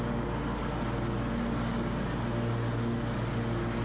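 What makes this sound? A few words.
engine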